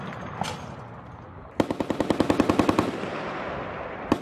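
M2 .50-calibre heavy machine gun firing: a couple of single cracks, then a burst of about a second at roughly ten shots a second that echoes away, and a second burst starting near the end.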